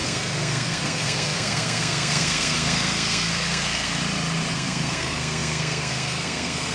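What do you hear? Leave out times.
Walk-behind power trowel running steadily, its small engine humming without a break as the rotating blades float wet concrete.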